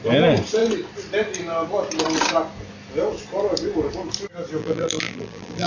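Men's voices talking, with a few light metallic clicks and clinks of hand tools against engine parts.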